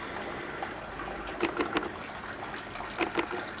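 Light rain falling: a steady soft hiss with a few faint scattered ticks of drops.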